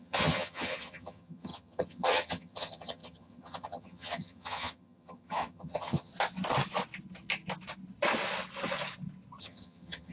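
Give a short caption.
2020 Bowman Chrome trading-card packs being torn open, in a string of short, irregular tearing and crinkling noises as wrappers are ripped and cards handled. A faint steady low hum runs underneath.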